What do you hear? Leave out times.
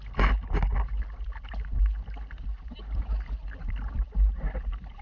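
Water rushing and splashing along the hull of a heeling sailboat under sail.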